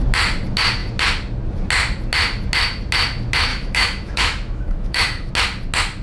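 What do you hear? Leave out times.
A mallet tapping a metal chiropractic adjusting instrument held against the upper back: repeated sharp strikes, each with a short metallic ring.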